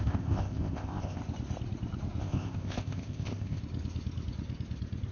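A small engine running steadily at idle, a fast even low pulsing, with a few faint clicks over it.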